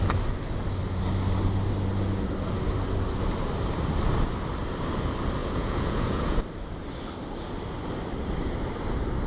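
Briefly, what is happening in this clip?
Wind buffeting the microphone over street traffic.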